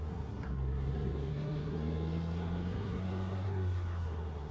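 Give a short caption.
Sterling tri-axle dump truck's diesel engine pulling a loaded-up tag trailer away from a stop and working up through the gears.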